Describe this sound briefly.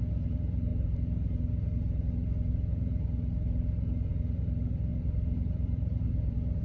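A steady low engine drone running evenly, with no change in pitch or level.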